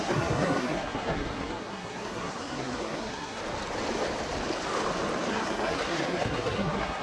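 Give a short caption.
Small sea waves washing against shore rocks, with wind buffeting the microphone.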